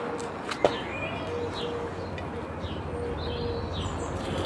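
Garden birds chirping and twittering on and off over a steady outdoor background, with one sharp click about a second in.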